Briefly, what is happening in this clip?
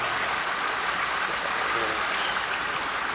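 Creek water rushing over rocks: a steady, even rush.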